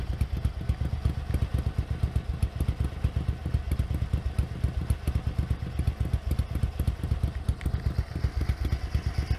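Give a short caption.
Ducati 900SS bevel-drive V-twin engine running steadily.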